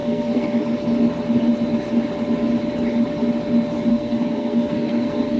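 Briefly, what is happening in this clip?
A steady electrical hum.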